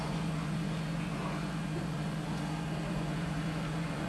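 A steady low hum made of a few fixed tones, unchanging throughout.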